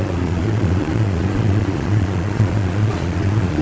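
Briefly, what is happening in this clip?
A large engine running steadily, a low hum over a wash of noise.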